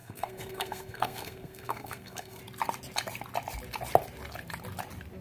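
Dog nosing, licking and pawing at a concrete floor: a run of irregular short clicks and snuffles, the sharpest about four seconds in, over a faint steady hum that stops partway through.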